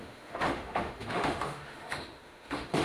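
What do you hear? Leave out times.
Irregular metal clanks, knocks and scrapes as a turbocharger is wrestled into place in an engine bay, about a dozen hits.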